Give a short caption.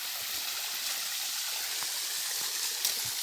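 Waterfall: a steady hiss of falling water.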